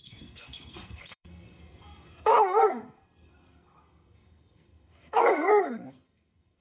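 A long-eared hound barks and howls up at its owner in two loud, drawn-out calls that waver in pitch, about three seconds apart. A shorter call falling in pitch comes near the end. These are the complaining, demanding vocal 'talk' of a dog begging for more food.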